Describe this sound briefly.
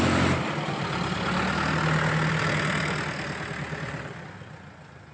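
Landini farm tractor's diesel engine running under load while it pushes and drags soil with a rear blade, its pitch and loudness rising and falling.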